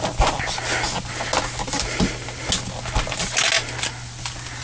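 Light taps and clicks of hands handling clear photopolymer stamps on a stamping platform, a handful of separate small knocks, with a brief rustle about three and a half seconds in.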